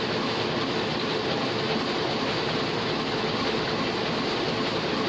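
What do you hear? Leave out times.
Large-format Heidelberg offset printing press running: a loud, steady mechanical clatter that holds an even level throughout.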